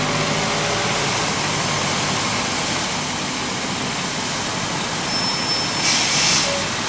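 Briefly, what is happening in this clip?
Steady rushing of water shooting up from a fire hydrant sheared off in a vehicle crash, the main flowing unchecked.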